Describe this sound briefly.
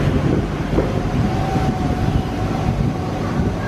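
Railway track and overhead-line inspection car (KUJRL) running past close alongside a station platform: a steady low rumble, with wind buffeting the microphone.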